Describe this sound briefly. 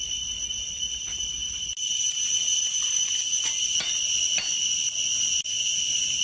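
Steady high-pitched insect chorus throughout, with water splashing and trickling at intervals.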